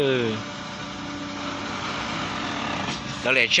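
A heavy semi-trailer truck's engine running steadily, a continuous hum between bursts of talk.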